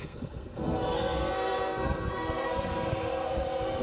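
Diesel locomotive air horn on an approaching Union Pacific freight train, sounding one long steady blast, a chord of several notes, starting about a second in. A low rumble runs underneath.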